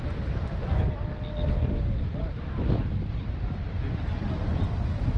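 Wind buffeting the microphone on a tour boat's open deck, over the steady rush of a huge waterfall and the boat's running noise, with faint passenger voices in the background.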